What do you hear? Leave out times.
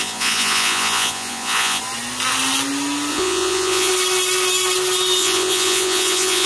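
Flex-shaft rotary tool with a green abrasive bit grinding a small pine carving: a steady motor whine under the gritty hiss of the bit on the wood. The pitch sags.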